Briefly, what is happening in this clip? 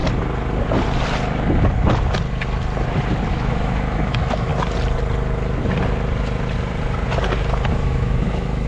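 A motor running steadily with a low hum, broken by repeated knocks and splashes as a hooked fish is hauled in over the side of the boat.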